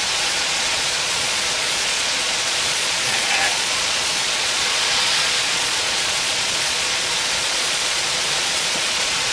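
Steady, even rush of water falling from a large waterfall.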